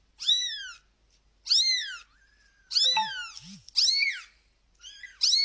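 Young grey kitten meowing: about six high-pitched meows in a row, each rising and then falling in pitch.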